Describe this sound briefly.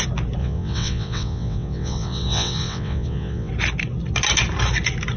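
Handling noises as plastic tape dispensers and a paper flashcard are picked up and slid off a board.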